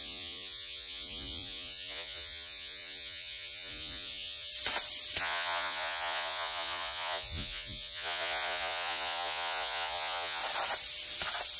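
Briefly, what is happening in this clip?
Powder coating gun blowing powder with a steady air hiss, broken by a few short pauses.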